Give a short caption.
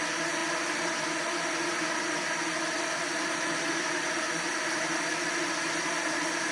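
Swarm of nano quadrotors flying together, their many small rotors making a steady whirring buzz with several held tones.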